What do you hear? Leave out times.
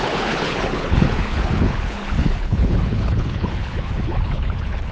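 Strong wind buffeting the microphone in heavy gusts, over choppy waves splashing around a plastic kayak's hull.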